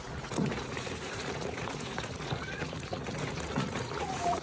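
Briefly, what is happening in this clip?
Thick chicken curry simmering in a black wok over an ember-fired stove: a steady soft bubbling and spluttering.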